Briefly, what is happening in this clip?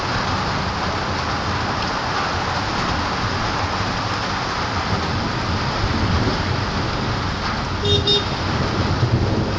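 Heavy rain pouring down steadily, a dense even hiss.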